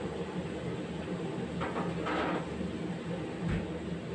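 Steady roar of a commercial gas wok range with chicken sizzling in the wok. A brief louder rush comes about two seconds in, and there is a single metallic knock a little before the end.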